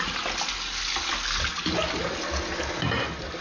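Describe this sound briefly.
Kitchen tap running into a sink as dishes are washed by hand, with a few sharp knocks of dishes against the sink.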